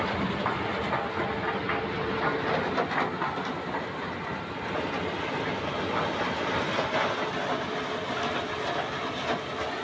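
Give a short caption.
Sugarcane chopper harvester cutting cane, with a tractor running alongside it: a loud, steady engine drone with a continuous mechanical rattle from the cutters and elevator.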